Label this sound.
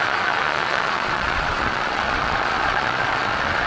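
background noise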